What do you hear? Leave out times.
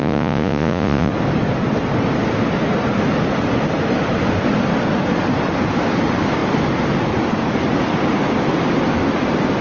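Steady rush of churning whitewater pouring through an artificial canoe slalom channel.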